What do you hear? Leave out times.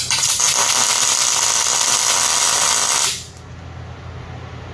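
Gas-shielded MIG welder arc crackling as the truss is welded to the axle housing.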